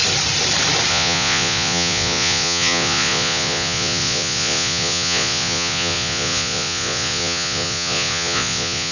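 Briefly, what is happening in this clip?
Raw banana pieces deep-frying in hot oil in a kadai: a steady sizzle, with a few light clicks as a metal strainer and slotted spoon scoop the fried pieces out.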